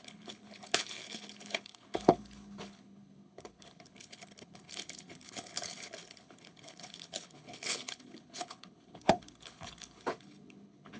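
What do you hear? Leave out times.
Trading card pack wrappers being torn open and crinkled, with sharp snaps and rustling as the cards are handled.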